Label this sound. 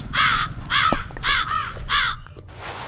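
crow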